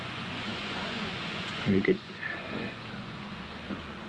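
Steady whirring hiss with a low hum from an electric pedestal fan running, and a short spoken "very good" about two seconds in.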